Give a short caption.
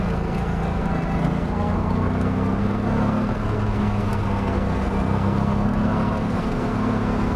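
Porsche 911 flat-six engine running under way, heard from inside the car, its note rising and falling slowly as the throttle and revs change through the bends.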